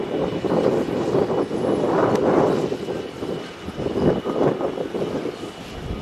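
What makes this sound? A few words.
freight train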